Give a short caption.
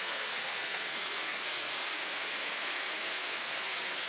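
Small waterfall: several thin streams of water falling down a rock cliff and splashing into a pool, a steady hiss that does not change.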